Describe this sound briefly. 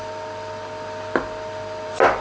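Chinese cleaver slicing a garlic clove on a plastic cutting board.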